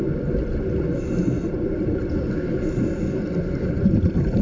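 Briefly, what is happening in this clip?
Underwater sound in a pool: a steady low rumble with scuba regulator bubbling from divers breathing.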